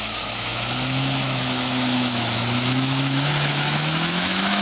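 Off-road 4x4's engine pulling through deep mud, holding steady revs and then revving up about three and a half seconds in and staying high, with the tyres churning through mud and water.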